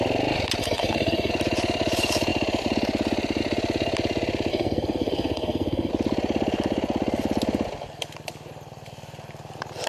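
Yamaha dirt bike engine running steadily at low revs with an even, fast beat, dropping much quieter about seven and a half seconds in to a low hum. A few sharp knocks land over it.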